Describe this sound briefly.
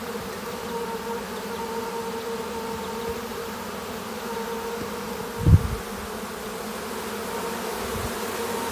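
Many honeybees buzzing as they fly around and crowd over a hive box: a steady hum with a clear pitch.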